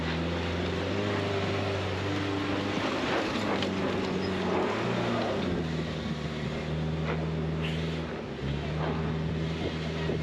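2024 Subaru Crosstrek Wilderness's flat-four engine held at high, steady revs at full throttle on a steep, loose dirt climb, its tyres spinning and throwing up dirt. The engine note shifts pitch a couple of times and drops away shortly before the end.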